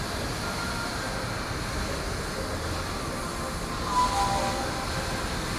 Kniewska TR, Szczecin, Poland
Small factory ambiance.